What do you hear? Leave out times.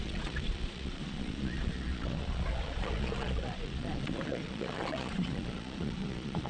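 Canoe paddling on calm water: paddle strokes dipping and pulling, with scattered light knocks and drips.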